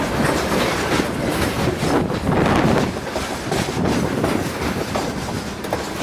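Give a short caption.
A freight train of covered hopper wagons rolls past close by. Its wheels clack over the rail joints.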